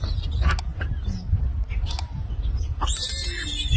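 Macaques squealing while crowding a man for food. About three seconds in, a loud, high-pitched shrieking call starts.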